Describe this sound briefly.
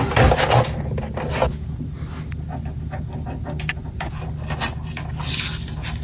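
Screwdriver and plastic pry tool working on the plastic housing of a TP-Link EAP660HD access point: scattered clicks, scrapes and small rattles of screws and plastic parts. Several louder knocks stand out.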